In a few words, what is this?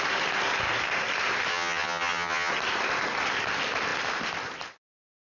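applause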